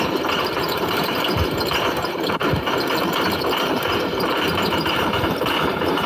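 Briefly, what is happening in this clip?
A cold start of a Dodge pickup's diesel engine, 20 degrees out, played back through a phone's speaker.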